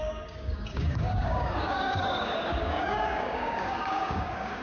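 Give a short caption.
A volleyball rally on a hardwood gym floor.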